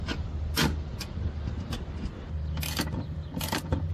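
A few faint, sharp metallic clicks and clinks of a socket wrench and bolt as an oil catch can's mounting bracket is fastened in place.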